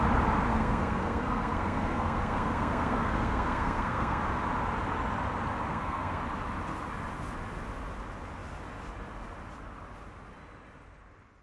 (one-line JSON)
{"title": "Troyes, France - Cathedral bells", "date": "2017-08-03 09:00:00", "description": "The cathedral bells ringing nine. These bells are heavy and old, but it's only an heap of terrible cauldrons. Linkage are completely dead, it's urgent to make works inside the bell tower. A sad bell ringing, this could be better.", "latitude": "48.30", "longitude": "4.08", "altitude": "110", "timezone": "Europe/Paris"}